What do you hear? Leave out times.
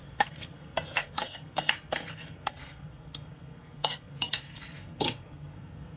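Spinach paste being scraped out of a jar into a nonstick pan with a silicone spatula: a run of sharp clicks and knocks as the spatula and jar tap against the jar and the pan rim.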